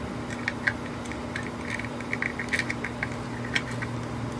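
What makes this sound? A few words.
handling noise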